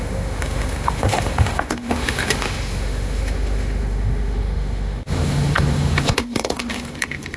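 Hard plastic toys cracking and snapping under a car tyre in two bursts of sharp cracks, over the low steady rumble of the car.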